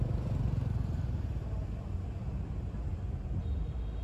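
Street traffic with motorbikes riding along a city street, under a steady low rumble of road and wind noise from the moving vehicle that carries the microphone.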